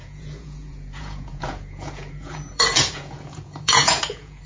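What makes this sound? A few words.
spoon and bowl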